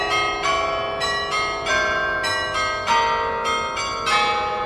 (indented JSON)
{
  "title": "Verviers Carillon - Carillon, Notre Dame des Recollets",
  "date": "2008-11-13 00:57:00",
  "description": "Carillon of Notre Dame des Recollets in Verviers. \"Dieu protège la libre Belgique, et son roi.\" Front channels from double MS recording with Behringer B2 Pro (fig-8) and two SD condenser cardiods, EMU 1616m.",
  "latitude": "50.59",
  "longitude": "5.86",
  "altitude": "169",
  "timezone": "Europe/Berlin"
}